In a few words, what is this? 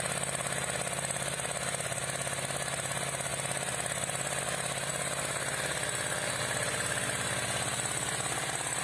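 vacuum pump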